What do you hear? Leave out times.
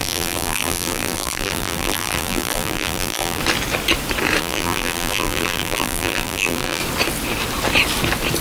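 Close-miked biting and chewing of breaded, deep-fried cheese sticks: the crisp crumb crust crunches in many short crackles, bite after bite.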